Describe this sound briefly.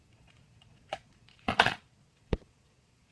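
Scissors snipping thin plastic: a handful of sharp cuts at irregular intervals, with quieter clicks and handling rustle between them.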